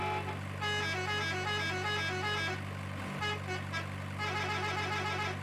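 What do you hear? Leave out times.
Steady low truck-engine idling drone.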